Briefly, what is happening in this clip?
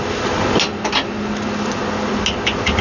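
Small hex screws being worked by hand through tight holes in a laser engraver's aluminium frame: faint runs of clicks and scrapes from the tool and threads, with brief pauses.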